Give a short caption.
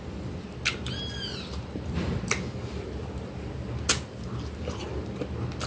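Eating a grilled chicken wing by hand: chewing and nibbling with scattered small clicks and mouth smacks.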